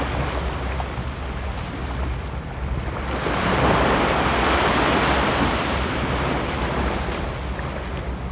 Gangzui, Linyuan Dist., Kaohsiung City - the waves
Sound of the waves, Beach
Zoom H2n MS+XY
Kaohsiung City, Linyuan District, 港嘴堤防201號, 22 November 2016, 11:47